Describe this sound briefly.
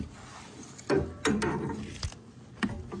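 Hand tool clicking, scraping and knocking against the valve union and copper pipe under a hot-water radiator: about seven sharp, irregular metal knocks.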